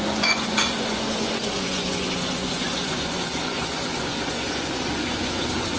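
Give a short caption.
Tomato and onion sizzling and simmering in a saucepan on a gas burner, a steady hiss.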